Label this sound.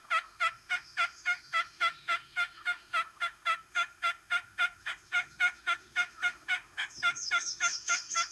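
turkey call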